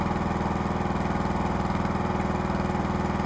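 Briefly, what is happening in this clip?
Small petrol engine of a homemade hydraulic log splitter running steadily, its note shifting slightly a few times as the splitter works.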